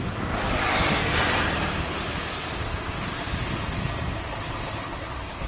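GreenStar combine harvester running with a steady low engine rumble. A rushing hiss swells about half a second in and then eases.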